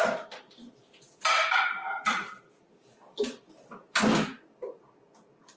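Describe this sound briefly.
A countertop combination microwave oven being loaded. There are knocks and clatters as its door is opened and a metal cake tin is set inside.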